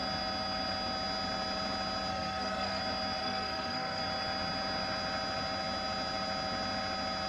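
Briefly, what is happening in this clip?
Helicopter turbine engine: a steady, unchanging hum and hiss with several constant whining tones.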